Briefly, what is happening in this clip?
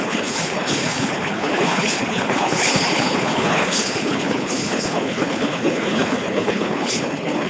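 Freight train of autorack cars rolling past close by.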